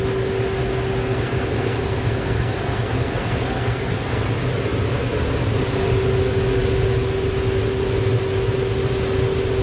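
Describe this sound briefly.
Commercial drum coffee roaster running: a steady hum of its fans and motors with a constant mid-pitched tone, while the cooling tray's stirring arms turn the freshly roasted beans.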